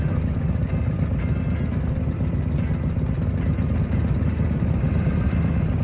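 Vintage Harley-Davidson V-twin chopper engines idling at a standstill, a steady, low, uneven rumble.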